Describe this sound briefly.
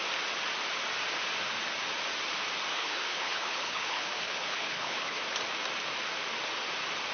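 Heavy rain pouring down in a loud, steady rush, driven by gusty wind.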